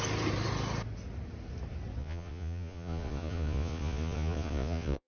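Vehicle noise: a steady low rumble with hiss, cutting off suddenly near the end.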